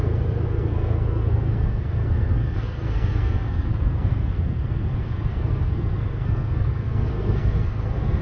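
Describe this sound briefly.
Steady low wind rumble on the microphone mixed with road and engine noise from a slowly moving vehicle.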